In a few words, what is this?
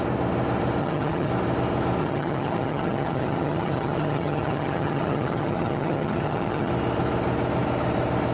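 hand tools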